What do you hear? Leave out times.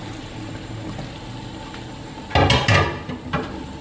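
Spiced broth in a steel wok heating on a gas stove, a low steady hiss with a few faint ticks.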